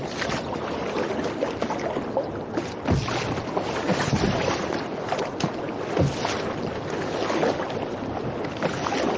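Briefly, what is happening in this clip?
Choppy water rushing and slapping against a sea kayak's composite hull as it is paddled.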